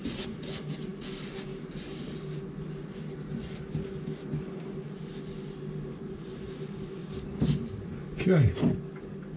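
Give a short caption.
Gloved fingers rubbing and pressing peel ply down onto wet epoxy filler: a long run of quick faint crackles and scratches over a steady low hum.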